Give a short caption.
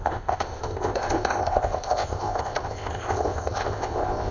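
A ladder scraping and rattling as it is dragged over concrete ground.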